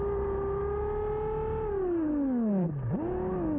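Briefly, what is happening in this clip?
Losi nitro RC buggy's small glow-fuel engine idling steadily.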